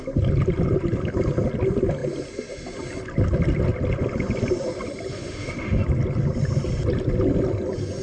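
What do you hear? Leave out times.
Muffled underwater noise through a submerged camera.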